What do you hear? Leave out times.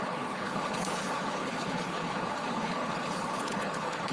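Steady hum and hiss with two faint steady tones, and a few light clicks scattered through.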